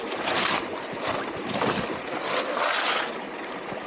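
Short splashes in a shallow creek, three in four seconds, over the steady sound of running stream water.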